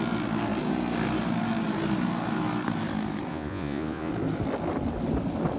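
Several racing karts with Briggs & Stratton Animal single-cylinder four-stroke engines running at high revs on track, their overlapping engine notes wavering up and down as they pass and circle the oval.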